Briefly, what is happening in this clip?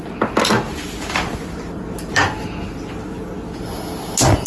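Scattered clicks and knocks of a knife cutting a slice off a stick of butter on its wrapper and laying it in a nonstick frying pan.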